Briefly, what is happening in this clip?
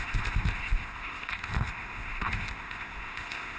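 Mountain bike ridden fast over a dirt trail covered in dry leaves: tyres rolling through leaves and dirt, with a heavy low rumble of wind and vibration on the microphone and sharp knocks and rattles from the bike as it hits bumps.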